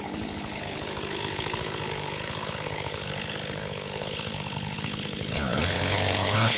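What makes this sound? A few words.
chainsaw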